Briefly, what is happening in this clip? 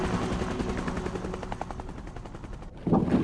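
Military helicopter's rotor blades chopping in a rapid, even beat.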